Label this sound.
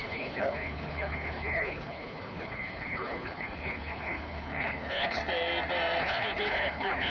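vehicle engine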